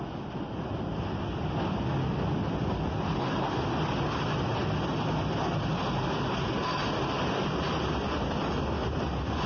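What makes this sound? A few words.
subway train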